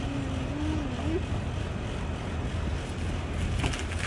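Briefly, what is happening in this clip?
Steady low outdoor rumble of wind and distant traffic.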